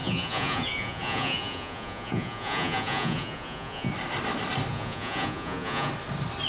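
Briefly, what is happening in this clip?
A scorp paring a wooden chair seat in a series of short, irregular slicing strokes, each a brief scrape as the blade makes stop cuts and lifts chips to cut a V back toward the gutter.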